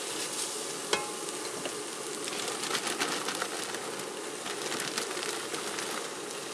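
Shredded cabbage coleslaw mix sizzling and crackling in hot bacon fat in a cast iron Dutch oven as it is stirred in with a spatula, with a sharp click about half a second in.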